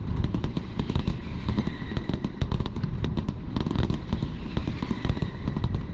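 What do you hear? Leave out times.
Mascletà firecrackers going off in a rapid, unbroken barrage of loud bangs.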